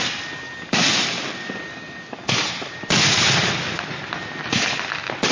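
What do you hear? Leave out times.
Aerial firework shells bursting overhead.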